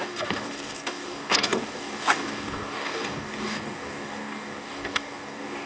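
Steady hum of a bow-mounted electric trolling motor, with a few sharp knocks or clicks, the loudest two about one and a half seconds in and another near the end.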